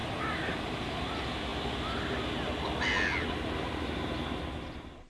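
Steady low rumble of a tour boat's engine, with birds calling over it: a faint call about half a second in and a louder one about three seconds in. The sound cuts off just before the end.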